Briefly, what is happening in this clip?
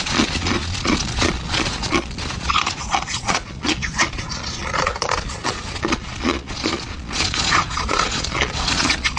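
Hard clear ice being chewed, a steady run of sharp crunches. Underneath, loose ice chunks clink and a plastic bag crinkles as a hand digs through the ice.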